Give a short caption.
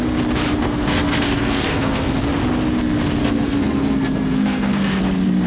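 Sport motorcycle riding at speed with heavy wind noise on the microphone.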